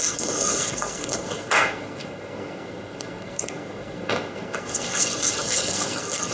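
Wire whisk stirring and scraping through shiratamako and water in a stainless steel bowl, with two sharp clinks about one and a half and four seconds in. The whisking is quieter between the clinks.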